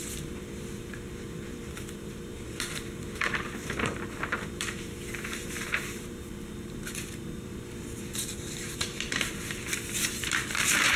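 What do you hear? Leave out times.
Newsprint pages of a USA Today newspaper being handled and turned by hand: crinkling, rustling paper with sharp crackles.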